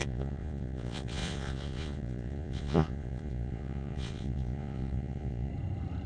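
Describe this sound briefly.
Steady low outdoor rumble.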